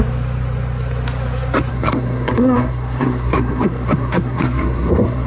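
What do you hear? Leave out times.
Honeybees humming steadily around an open hive, with a run of quick brush strokes as bees are swept off a frame.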